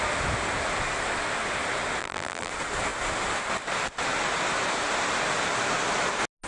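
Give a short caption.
Torrential rain pouring down onto pavement and parked cars, a dense, steady hiss with a few low rumbles now and then.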